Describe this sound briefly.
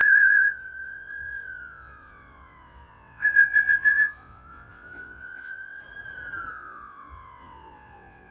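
Emergency vehicle siren wailing faintly.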